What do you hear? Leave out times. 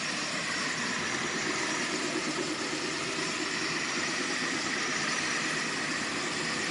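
Electric walk-behind floor grinder dry-grinding bare concrete.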